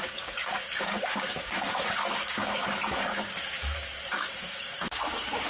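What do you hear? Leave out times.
Night insects, crickets among them, chirping steadily over a high hiss, with scattered faint clicks.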